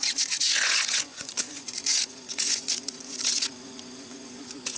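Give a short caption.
Bamboo shoot husks being torn and stripped by hand: irregular bursts of ripping and crinkling with short pauses between.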